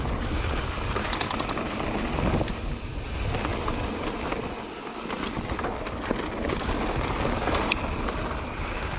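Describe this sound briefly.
Mountain bike ridden fast down a dirt trail: steady wind rush over the microphone with tyre noise on dirt and frequent knocks and rattles from the bike over bumps.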